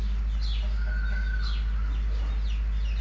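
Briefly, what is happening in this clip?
Chickens with chicks cheeping: short, high, falling peeps repeated irregularly, over a steady low hum.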